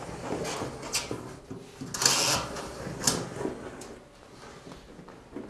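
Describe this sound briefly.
Rubber inner tube being pulled out of a fat bike tyre by gloved hands: rubber rubbing and scraping against the tyre and rim.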